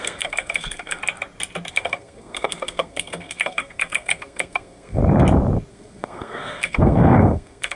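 Typing on a computer keyboard: a run of quick key clicks while a line of text is entered, with a few more clicks near the end. About five and seven seconds in come two short, loud whooshes of rushing noise, louder than the typing.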